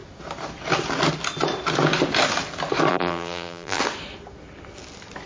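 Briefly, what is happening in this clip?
Scraping and scrubbing strokes of a cleaning tool against a BGA chip as it is cleaned during reballing.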